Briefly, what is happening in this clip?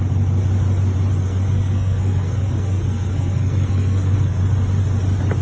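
Ram 1500 pickup's engine idling, a steady low hum.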